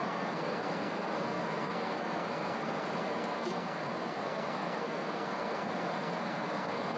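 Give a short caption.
Steady rushing noise of an aircraft in flight heard from inside, the engines and airflow blending into an even roar during descent.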